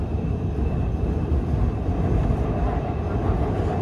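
Subway train running along the line, heard from inside the car: a steady low rumble of wheels on rail with a faint high whine.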